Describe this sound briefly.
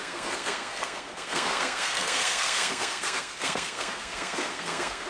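Paper shopping bags rustling and crinkling as they are handled and stuffed, a dense continuous crackle of paper.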